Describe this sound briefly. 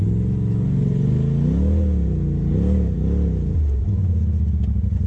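Polaris RZR side-by-side's engine heard from the cab, revving up and down over and over as the throttle is worked.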